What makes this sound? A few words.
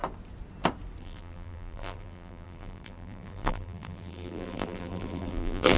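traffic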